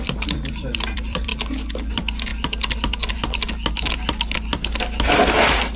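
Hand-pumped hydraulic press being worked against a steel reinforcing bar: rapid, irregular clicking of the pump handles and mechanism, several clicks a second, with a brief rustle about five seconds in.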